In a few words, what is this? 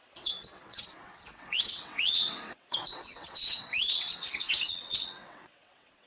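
fantail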